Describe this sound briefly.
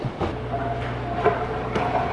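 Stunt scooter knocking against a carpeted floor during tricks.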